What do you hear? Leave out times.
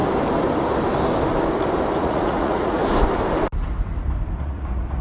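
A steady rushing outdoor noise.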